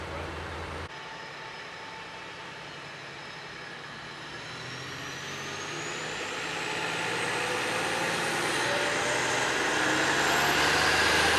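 Heavy vehicle engine and road noise growing steadily louder over about ten seconds, with a faint whine slowly rising in pitch and a low hum underneath. The sound changes abruptly about half a second in.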